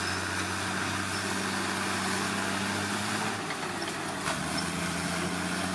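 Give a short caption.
Komatsu D53P bulldozer's diesel engine running steadily, its pitch sagging and rising again a few times as it works.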